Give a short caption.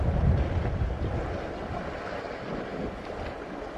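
Water sloshing and splashing as a herd of African elephants wades through deep water.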